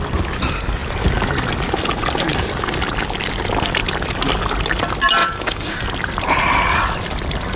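Thick chicken curry bubbling and simmering in a large metal pot as a ladle stirs through it, with a sharper metallic clink of the ladle against the pot about four and a half seconds in.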